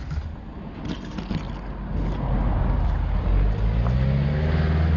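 A van's engine drawing close and passing slowly on a narrow lane, getting louder from about halfway through, its engine note shifting in pitch as it goes by.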